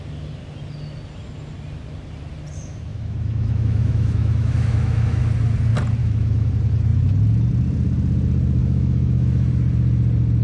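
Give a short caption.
The 1938 Buick Y-Job's straight-eight engine running low and steady as the car cruises slowly past.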